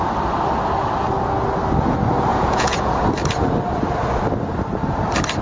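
Jet airliner engines running: a steady whine over a deep rumble. A few short clicks about two and a half seconds in and again near the end.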